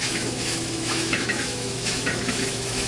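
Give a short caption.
Spinach sizzling as it wilts in clarified butter in a hot sauté pan, turned over with metal tongs.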